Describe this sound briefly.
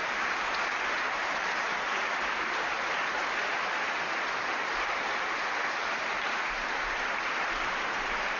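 Concert hall audience applauding steadily and without letup, a sustained ovation calling the performers back on stage for a curtain call.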